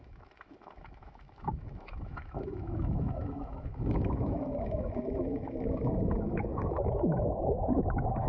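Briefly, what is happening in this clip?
Muffled underwater water noise picked up through a camera's waterproof housing during a night spearfishing dive, with gurgling bubbles.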